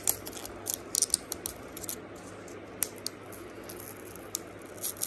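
Fingernails picking and scratching at the edge of a cardboard tarot-deck box to open its lid, giving a scatter of small clicks and scrapes over a steady low hum.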